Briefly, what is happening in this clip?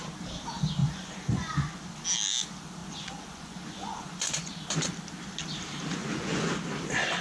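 Liquid fuel being poured from a squeeze bottle into a camping spirit burner: a faint trickle, with a few light clicks and knocks from the bottle and burner being handled.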